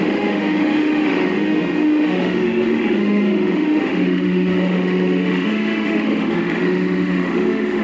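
Low droning chant of male voices, held notes that shift in pitch every second or so, over a steady hiss.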